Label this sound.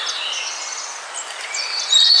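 bird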